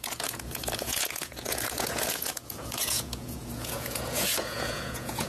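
Foil wrapper of a Pokémon Dragons Exalted booster pack crinkling and rustling as the cards are pulled out of it: dense irregular crackles for the first three seconds, then quieter handling with a single sharp click about four and a half seconds in.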